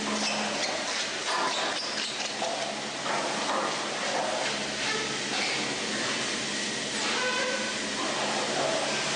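Detachable chairlift machinery running: a steady hum with rolling, squeaking and clattering of wheels and rope, like rail-vehicle noise.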